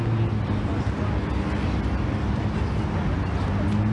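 Steady low engine hum, one unchanging pitch with overtones, over the wash of street traffic.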